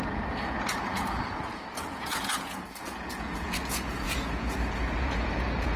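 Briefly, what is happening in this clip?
A large vehicle's engine running at idle.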